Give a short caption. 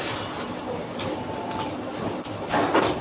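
Eating by hand: soft wet smacks and clicks of chewing, and fingers squishing rice mixed with egg curry, a scattered string of small noises.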